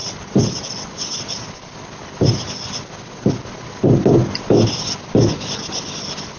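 Pen strokes and taps of a stylus writing on an interactive smart board: a string of short, separate contacts with gaps between them, most of them from about two and a half seconds in onward.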